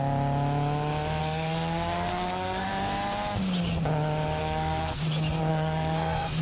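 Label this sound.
car engine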